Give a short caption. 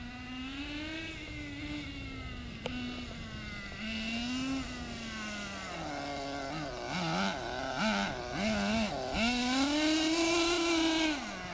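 Redcat Racing Twister LT 1:8-scale RC car's two-stroke nitro engine running as the car is driven, its pitch climbing and falling over and over as it speeds up, passes and slows.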